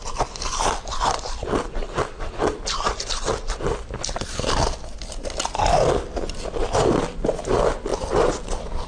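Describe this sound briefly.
Close-up crunching and chewing of a frosted pink ice bar: a person bites off pieces of the ice and crunches them in a dense, continuous run of crisp cracks.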